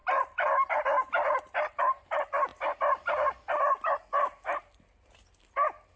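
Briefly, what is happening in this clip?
Beagles giving tongue while trailing scent.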